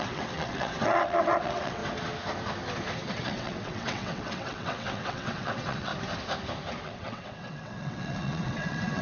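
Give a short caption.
Steam locomotive working a passenger train: a rhythmic exhaust beat as it pulls away.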